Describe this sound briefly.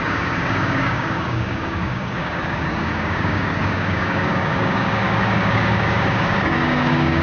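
Road vehicles of a heavy-haulage convoy and its escort cars approaching, engine and tyre noise growing steadily louder.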